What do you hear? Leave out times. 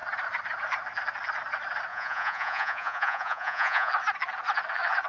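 A full breeding chorus of wood frogs in a vernal pool.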